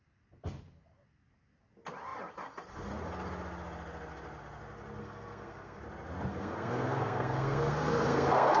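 A single knock, then a Ford pickup's 4.9-litre inline-six cranks briefly and starts, idles, and is revved up harder and harder for a burnout; near the end a loud hiss builds as the rear tyres begin to spin.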